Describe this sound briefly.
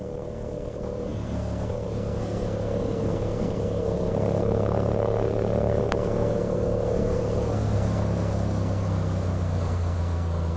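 2016 Yamaha MT-07's parallel-twin engine running at a steady cruise, heard from the rider's seat.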